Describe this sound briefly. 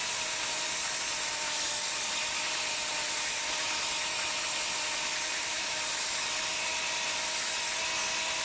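Electric drain-cleaning machine running, its rotating snake cable working through roots and sludge in a drain pipe and binding on the roots: a steady mechanical noise with a faint hum.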